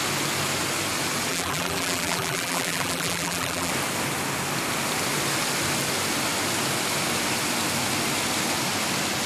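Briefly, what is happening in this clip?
Water pouring in sheets down a cooling tower and splashing onto the concrete basin below, a steady, unbroken rush.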